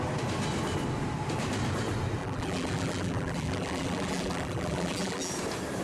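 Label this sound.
train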